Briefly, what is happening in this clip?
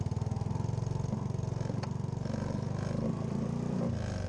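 Three-wheeler ATV's single-cylinder engine idling with an even putter.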